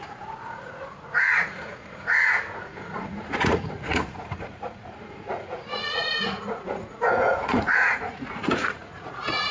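Animal calls: short sharp calls about one and a half and two and a half seconds in and again around eight seconds, and two drawn-out calls, one around six seconds and one at the end. A few sharp clicks fall between them.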